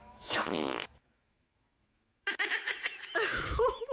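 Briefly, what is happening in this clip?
A few short taps.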